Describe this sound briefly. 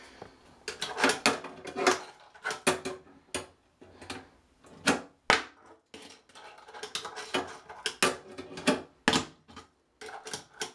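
29 mm Tech Deck fingerboard worked by fingers on a stone countertop and a plastic ramp-and-rail obstacle: rapid clacks of the small board popping and landing, with scraping runs between them.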